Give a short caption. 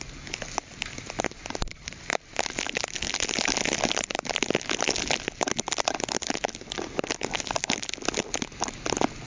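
Rain falling steadily.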